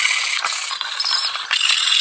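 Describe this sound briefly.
Steel scraping tools rasping and squeaking against rusted steel burner parts of an old cassette stove as the rust is scraped off. The scratching is high-pitched and continuous, broken by many small sharp clicks.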